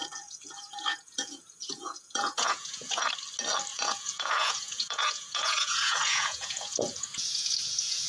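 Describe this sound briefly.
A metal ladle stirring and clinking in an aluminium pot of sliced onions frying in oil, with many quick knocks.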